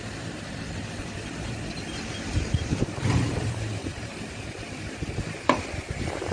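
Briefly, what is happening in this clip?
Electric fan humming steadily, with a few sharp clicks over it.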